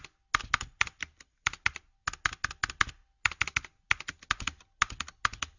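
Computer keyboard typing: short runs of several quick keystroke clicks, a new run starting about every half second to second.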